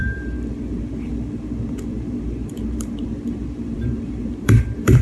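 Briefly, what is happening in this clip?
An egg knocked against the rim of a ceramic dish.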